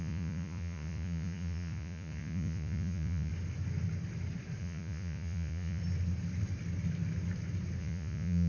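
Steady low rumble with a light hiss, swelling a little near the end.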